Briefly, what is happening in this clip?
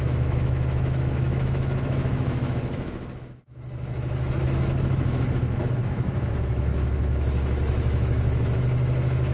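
Semi-truck diesel engine and road noise heard from inside the cab while driving, a steady low drone.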